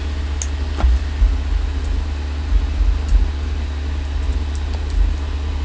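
A few scattered computer keyboard keystrokes, faint and irregular, over a steady low hum.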